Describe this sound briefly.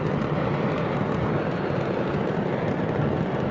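A large stock of fireworks going off at once: a dense, unbroken crackle of pops and bangs with a steady rumble underneath.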